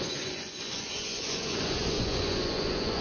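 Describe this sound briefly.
Machine cutting cassia cinnamon bark to size. It runs continuously with a steady hum and a thin constant high whine over rough scraping and rattling of the bark.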